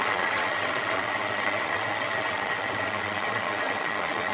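Electric countertop blender running steadily, its motor grinding chopped ginger and garlic with oil, salt and milk into a smooth paste.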